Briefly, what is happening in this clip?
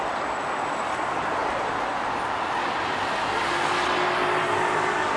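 Street traffic.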